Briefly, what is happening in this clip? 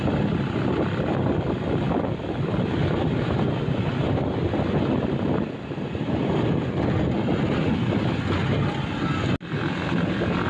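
A motorcycle riding along a road, its engine running under heavy wind noise on the microphone.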